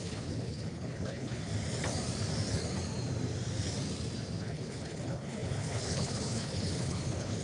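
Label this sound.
RC car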